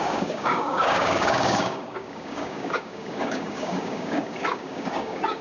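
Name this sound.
horse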